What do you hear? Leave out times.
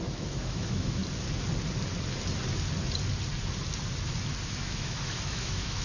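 Thunderstorm: steady rain with a continuous low rumble of thunder.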